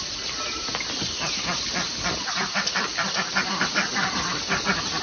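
A rapid run of short animal calls, about four or five a second, starting about one and a half seconds in, over a steady hiss.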